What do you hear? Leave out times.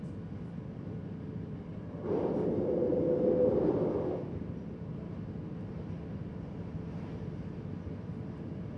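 Electric train running along the track, heard from inside the driver's cab.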